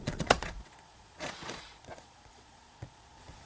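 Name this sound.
keyboard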